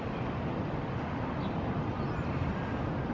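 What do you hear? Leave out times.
Road traffic noise.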